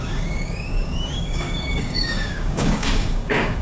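A drawn-out squeak that rises in pitch over about two seconds, overlapped by a second squeak falling in pitch, then two knocks about half a second apart near the end.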